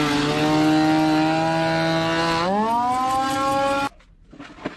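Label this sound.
table saw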